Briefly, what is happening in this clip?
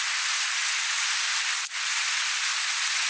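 Steady rushing of a river flowing over stones, an even hiss.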